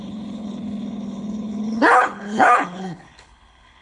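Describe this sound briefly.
Golden retriever puppy growling in two long, steady grumbles.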